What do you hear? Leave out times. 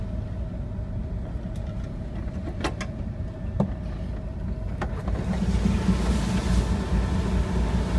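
Ship's engine running steadily on deck, a low rumble with a constant hum.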